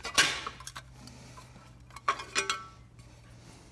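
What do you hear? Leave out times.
A ratchet and wrench clinking against the metal fittings of a motorcycle's fender support as bolts are worked loose: scattered light clinks.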